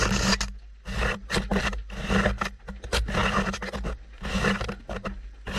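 Laundry tumbling in a front-loading washing machine drum, heard from a camera inside it: clothes rubbing and scraping against the camera in loud repeated surges, about one or two a second, which start suddenly and stop abruptly near the end.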